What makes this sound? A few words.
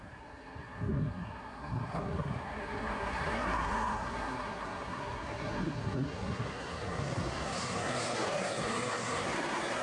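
freight train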